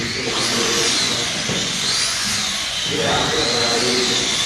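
Small electric drive motor of a scale model car whining as the car drifts under automatic control. The whine wavers up and down in pitch as the controller varies the throttle to hold the drift.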